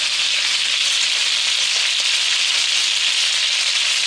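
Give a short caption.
Chicken thighs and drumsticks shallow-frying in oil in a frying pan: a steady sizzle.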